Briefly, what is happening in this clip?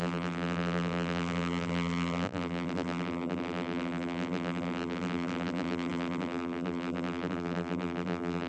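Engine running steadily under load, driving a Kuhn Knight TMR feed mixer wagon as canola is weighed into it: a constant mechanical hum with a steady low drone.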